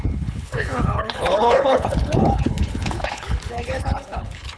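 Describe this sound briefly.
A pack of corgi puppies running over a tiled floor, their paws pattering quickly, mixed with people's voices.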